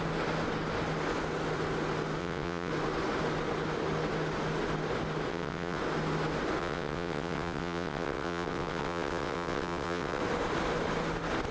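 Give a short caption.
Touring motorcycle cruising at steady speed, its engine holding a constant low hum, with wind and road noise rushing over the bike-mounted microphone.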